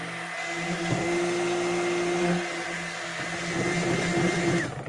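Handheld immersion stick blender running steadily in a jug of soap batter, mixing colour into it. It is switched off shortly before the end, its whine dropping in pitch as the motor stops.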